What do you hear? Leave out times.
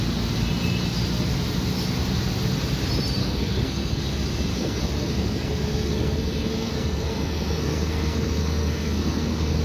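Engine of the vehicle being ridden in, running steadily while driving, with the steady hiss of tyres and rain on a waterlogged road.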